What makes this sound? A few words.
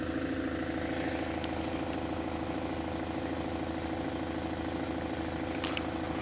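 engine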